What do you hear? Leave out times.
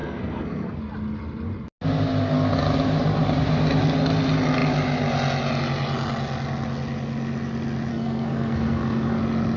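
Racing jet boat running flat out as it speeds by: a loud, steady engine drone whose pitch slowly falls.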